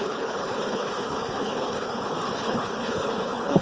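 Honey bees buzzing at a busy hive entrance: a steady hum of many foragers flying in and out with pollen. A brief louder blip comes near the end.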